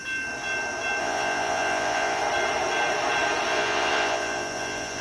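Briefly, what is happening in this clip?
Locomotive air horn of an approaching CSX train.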